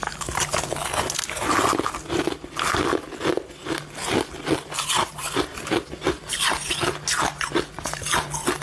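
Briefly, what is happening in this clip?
Crushed, shaved ice being bitten and chewed.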